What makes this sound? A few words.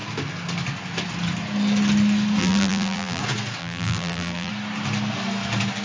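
model train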